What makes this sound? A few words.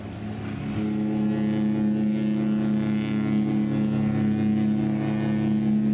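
ship horn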